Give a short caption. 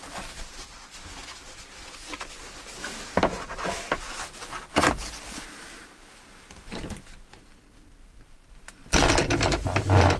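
Assorted knocks, bumps and rustling of things being handled.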